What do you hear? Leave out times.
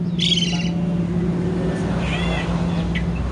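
Sooty-headed bulbul calling in a series of short, varied chirps and harsher buzzy notes, mimicking an Asian pied starling (jalak suren). A steady low hum runs underneath.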